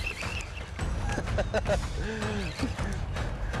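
Spinning reel winding and clicking as a hooked barracuda is fought on the line, over a steady rumble of wind on the microphone, with a few short voice sounds in the middle.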